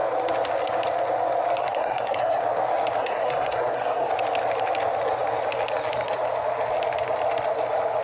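HO scale model freight train rolling past on track: a steady whirring hum with many light, irregular clicks from the cars' wheels on the rails.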